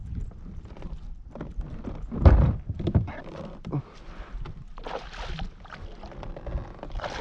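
A small hooked fish splashing at the water's surface beside a kayak as it is drawn to a landing net, in short bursts about five seconds in and again near the end. A single loud thump about two and a half seconds in.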